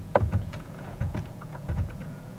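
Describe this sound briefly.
Typing on a computer keyboard.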